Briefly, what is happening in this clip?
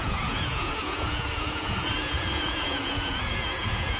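Small electric motors and gearboxes of radio-controlled model dump trucks whining, the pitch wavering up and down as the throttle changes while one truck pulls the other out of the mud. A low rumble runs underneath.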